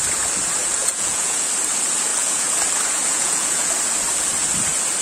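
Steady rush of a waterfall plunging into its pool and of the shallow stream running over rocks below it.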